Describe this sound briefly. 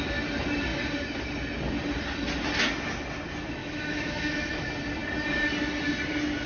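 Train rolling past, its steel wheels squealing against the rails in shifting high-pitched tones over a steady low hum. A few sharp clicks come through along the way.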